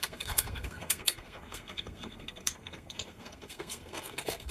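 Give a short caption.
Close-up eating sounds: two people biting and chewing rolled pancake wraps with fresh lettuce, with soft irregular crunches and mouth clicks and a few sharper crunches.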